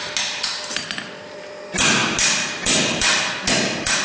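Hand hammer striking a round punch held in tongs, driving it through red-hot iron on an anvil to open the eye (handle hole) of a forged tool. Each blow rings metallically. There are a few lighter, quicker strikes in the first second, then heavier blows about two a second from about two seconds in.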